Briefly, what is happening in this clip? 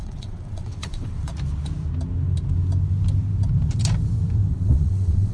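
Car engine and road noise heard from inside the cabin as the car pulls away from a stop and accelerates.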